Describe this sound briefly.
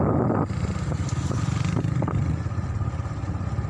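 A vehicle engine running steadily with a low rumble, heard from the moving vehicle.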